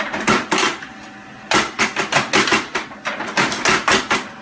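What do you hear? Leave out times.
A cat pawing and batting at a printer, its paws and claws tapping on the plastic and paper in irregular flurries of sharp clicks, with short pauses between them.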